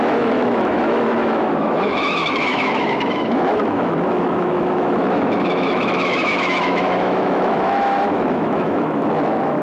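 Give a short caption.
Sports car engine revving hard, its pitch climbing and dropping again and again as it is driven fast.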